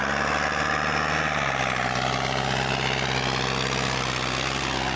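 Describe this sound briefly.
Sonalika tractor's diesel engine running hard under heavy load while pulling a wide disc harrow through sand.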